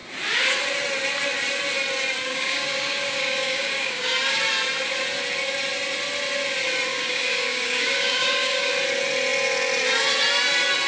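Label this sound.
quadcopter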